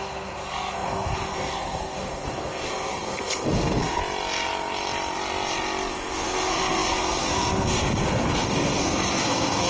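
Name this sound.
model airplane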